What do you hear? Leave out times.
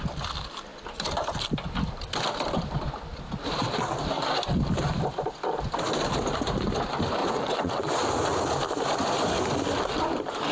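Lump charcoal and partly charred wood clattering and scraping against a steel drum as the kiln is unloaded.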